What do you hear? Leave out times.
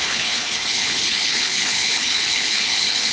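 31cc petrol string-trimmer engine on a homemade RC car, running loud and steady with a high-pitched buzz.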